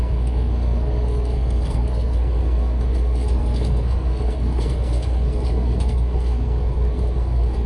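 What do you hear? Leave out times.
Bus engine and road noise heard from inside the moving bus: a steady low rumble.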